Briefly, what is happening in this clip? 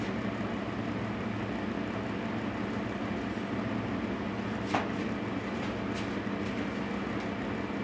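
Steady mechanical hum from kitchen equipment.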